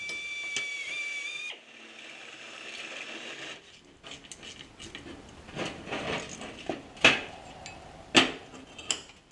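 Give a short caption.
Metal parts and hand tools clanking and knocking on a steel workbench in irregular sharp strikes.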